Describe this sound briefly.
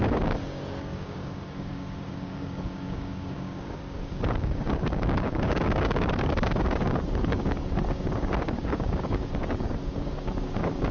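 Motorboat underway with its engine running steadily under a loud rush of wind on the microphone and water past the hull.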